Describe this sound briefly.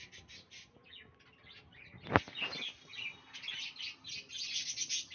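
Small birds chirping on and off, with a few sharp knocks.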